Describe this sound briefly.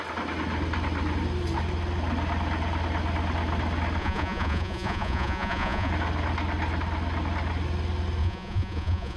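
Kubota KX080-4 midi excavator's four-cylinder diesel engine running.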